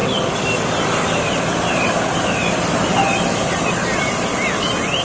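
Small birds chirping, a scatter of short high notes that gets busier near the end, over a steady high hiss of outdoor ambience.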